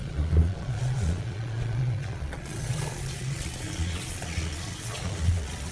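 A large steel pot at a hard rolling boil, the water bubbling and rumbling steadily under a layer of foam. A ladle skims the foam, and a few short knocks come about half a second in and near the end.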